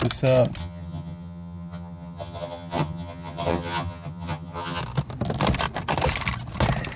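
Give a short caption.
Plastic center-console trim being unscrewed and pried loose by hand.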